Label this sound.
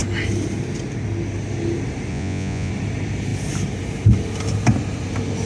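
car engine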